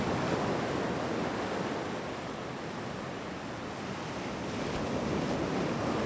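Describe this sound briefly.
Ocean surf breaking and washing up a sandy beach, a steady rush of water that swells and eases as the waves come in.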